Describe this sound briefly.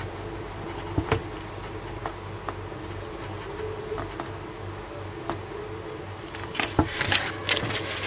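Handling noise from a Parker Jotter retractable ballpoint pen and a sheet of paper.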